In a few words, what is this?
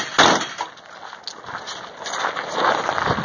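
gunshots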